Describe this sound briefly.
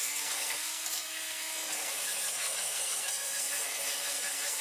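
Handheld angle grinder running steadily against a metal bar, grinding its edge.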